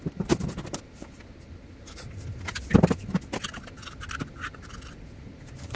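Light metal clicks and taps of bolts being started by hand into a V6 engine's front timing cover, with one louder thump about two and a half seconds in.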